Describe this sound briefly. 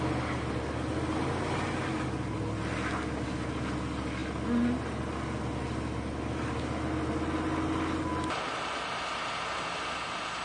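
Vehicle engine hum and road noise heard from inside a car driving on a snow-covered road.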